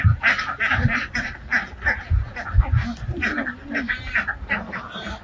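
A flock of domestic waterfowl calling in a rapid, overlapping chatter, several calls a second, with a few soft low thumps in the first half.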